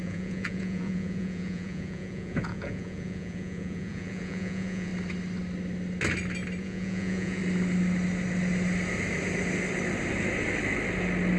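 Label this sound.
engine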